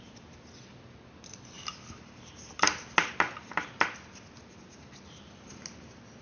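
A quick run of five sharp little clicks over about a second, a metal hex driver and screw knocking against the motor mount of a carbon-fibre drone arm while the motor is screwed on; the first click is the loudest, with a few faint handling ticks just before.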